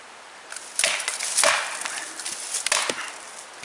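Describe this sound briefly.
A wooden baton knocking on the spine of a Bark River Sahara knife wedged in very dense sparkleberry wood.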